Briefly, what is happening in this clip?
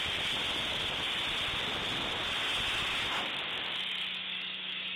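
Vapour-blasting gun spraying a low-pressure water-and-abrasive slurry.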